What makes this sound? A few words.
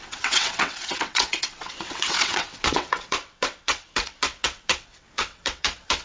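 taps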